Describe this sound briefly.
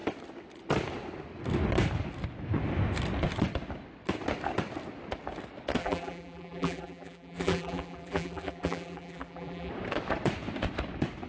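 Fireworks display.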